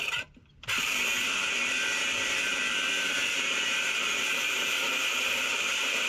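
Grinder with a cutting disc cutting into a car's flywheel, a steady high-pitched grind of disc on metal. It stops briefly about half a second in, then resumes.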